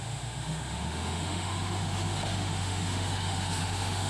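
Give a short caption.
Case 580K backhoe loader's diesel engine running steadily while working.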